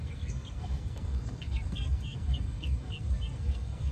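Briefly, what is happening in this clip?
Poultry calling while feeding at a tub of mash, with runs of quick, short, high chirping notes again and again. Under the calls runs a steady low fluttering rumble.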